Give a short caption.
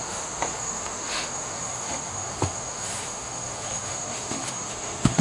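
Steady high-pitched chirring of crickets, with soft thuds of bare feet on grass: a few light steps.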